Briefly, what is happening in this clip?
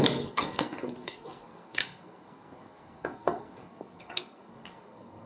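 Scattered clicks and small knocks of a wire being fed into a circuit breaker's terminal and handled against a metal breaker panel box.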